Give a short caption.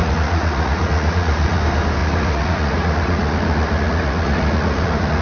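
Siemens Charger diesel-electric locomotive's engine idling at a standstill: a loud, steady, fast-pulsing low hum with a faint steady tone above it.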